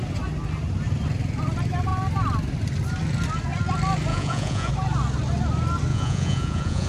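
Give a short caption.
Busy roadside street ambience: a steady low rumble of motorbike traffic with people talking nearby.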